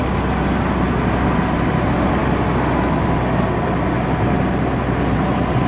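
New Holland combine harvester running, its engine and machinery giving a steady, even drone.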